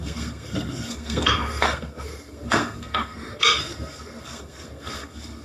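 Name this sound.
rolling pin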